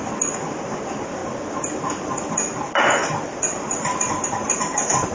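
Wire whisk clinking quickly against a glass measuring cup as tomato powder is whisked into hot water to make tomato paste. About three seconds in there is a louder knock as a small metal measuring cup is set down on the stone counter.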